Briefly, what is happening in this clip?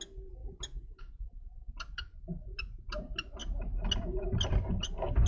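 Common kestrels in a wooden nest box.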